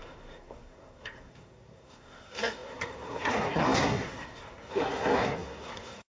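A steel car muffler handled and shifted into place in a golf cart's metal frame: a few light clicks, then three scraping, rubbing bursts as it is slid and settled, the loudest about three and a half seconds in. The sound cuts off suddenly near the end.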